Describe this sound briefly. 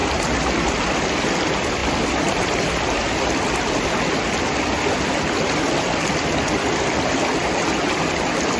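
A stream running steadily, with an even rush of flowing water.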